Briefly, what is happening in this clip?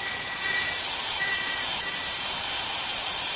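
CNC router spindle running with a dovetail bit, cutting dovetails in mahogany: a steady high whine.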